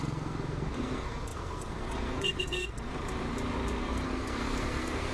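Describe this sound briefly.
Single-cylinder motorcycle engine running under way with wind rush.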